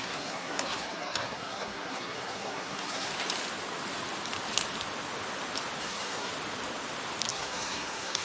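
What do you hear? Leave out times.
Steady rush of river water flowing below a log footbridge, with a few brief snaps and rustles of brush and footsteps while crossing.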